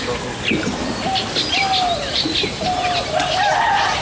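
Birds chirping and calling: quick high chirps mixed with a run of short, lower calls, and a light knock just under a second in.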